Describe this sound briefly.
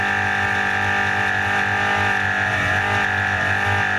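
Small open race boat's engine running at high, steady revs.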